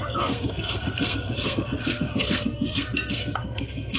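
An engine running steadily at a fast, even chug of about ten beats a second, with scattered higher scraping sounds over it.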